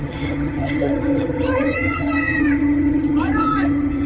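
A child whimpering twice, a long rising-and-falling whine near the middle and a shorter one near the end, over a steady mechanical hum and low rumble.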